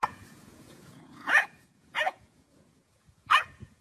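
Dog barking: three short, sharp barks spread over about two seconds, each rising slightly in pitch. A louder dog vocalisation is cut off at the very start.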